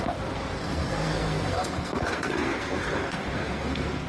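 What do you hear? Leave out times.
Indistinct voices over a steady outdoor hum, with a few sharp clicks and knocks.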